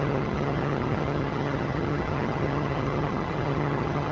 basel SBB station - Passing freight train
Passing freight train in Basel train station, measured from platform
Train de fret passant en gare de Bâle (capturé à quai)
Basel, Switzerland